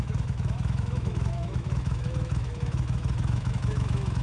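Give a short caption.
BSA Gold Star single-cylinder four-stroke motorcycle engine running steadily with a rapid low exhaust beat, no revving.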